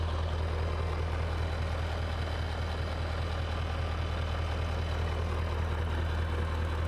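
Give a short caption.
Scania R144G truck's V8 diesel engine idling steadily, a constant low hum with no revving.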